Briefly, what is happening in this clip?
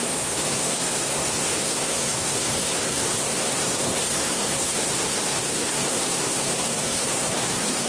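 Fast mountain stream rushing in whitewater rapids over boulders: a steady, loud rush of water that does not let up.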